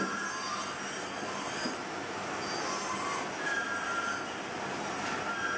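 A carving knife whittling a pine Dala horse, its short cuts through the wood squeaking now and then over a steady hiss of background noise.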